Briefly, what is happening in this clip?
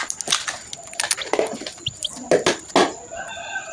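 Sharp clicks and knocks from fingers handling an eggshell, with a few short high peeps from a newly hatched chick.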